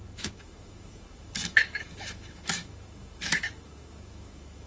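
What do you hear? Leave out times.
Small mechanical clicks and ticks from Anki Vector robots shifting their heads and bodies between turns.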